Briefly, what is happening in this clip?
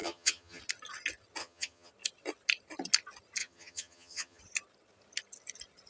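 Close-miked eating of rice with fish curry by hand.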